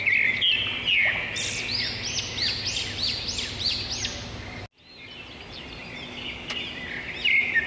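Birds chirping: many short, repeated calls overlapping one another. The sound breaks off suddenly a little past four and a half seconds in, then the chirping comes back fainter and grows louder near the end.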